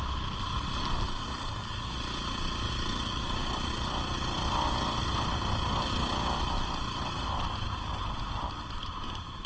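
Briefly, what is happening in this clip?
KTM enduro motorcycle engine running under throttle along a rough dirt track, its pitch stepping up and down with throttle and gear changes.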